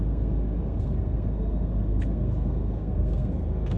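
Steady low rumble inside a car's cabin, with a few brief clicks of a fork and a plastic food container.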